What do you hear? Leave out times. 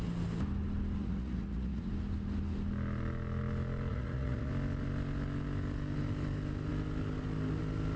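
Yamaha XSR700's parallel-twin engine running hard at speed, its note climbing slowly and steadily.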